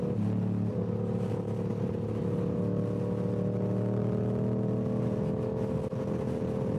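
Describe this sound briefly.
Yamaha R7's parallel-twin engine running through a Toce full-system exhaust while the bike is ridden at a cruise.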